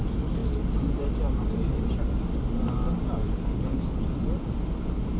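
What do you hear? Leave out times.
City bus engine idling with a steady low rumble, heard from inside the cabin, with voices talking in the background.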